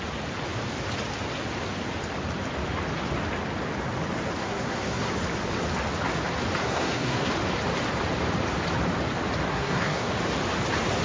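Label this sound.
rain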